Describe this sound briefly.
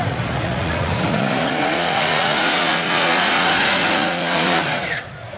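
Car engines at a car show.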